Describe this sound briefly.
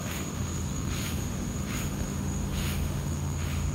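Outdoor insect chorus.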